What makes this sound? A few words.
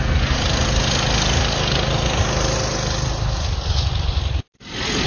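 minibike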